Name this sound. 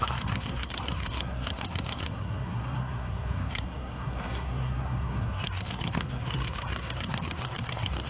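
camera shutter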